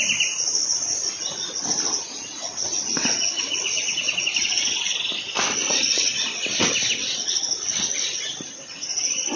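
Insects calling in the countryside: a steady high-pitched buzz with a rapidly pulsing, lower trill that fades in and out. Two short clicks come about five and a half and six and a half seconds in.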